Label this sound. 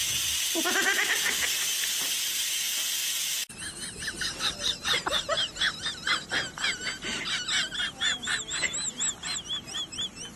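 rice cooker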